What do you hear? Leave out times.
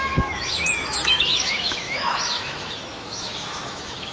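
Many birds chirping and calling at once in a dense outdoor chorus.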